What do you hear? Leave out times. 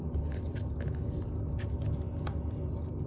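Hard plastic parts of a Kärcher VCH 2 handheld vacuum, its dust container and filter unit, being handled and fitted together: scattered small clicks and rubs over a steady low hum.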